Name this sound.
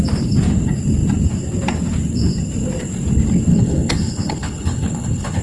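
circuit board handling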